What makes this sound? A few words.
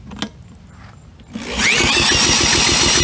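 power drill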